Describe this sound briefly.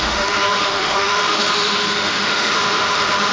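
Motor and gearing of a garden-scale model train running at speed, a steady whine with several pitched tones that shift slightly as it goes.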